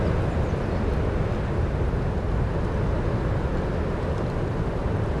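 Strong wind blowing through the bare branches of a leafless birch tree, a steady rush of noise weighted toward the low end.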